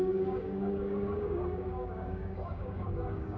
Unit 3 Within Snetterton Circuit, W Harling Rd, Norwich, United Kingdom - BSB 2001 ... Superbikes ... Race 2 ...
BSB 2001 ... Superbikes ... Race 2 ... one point stereo mic to minidisk ... commentary ...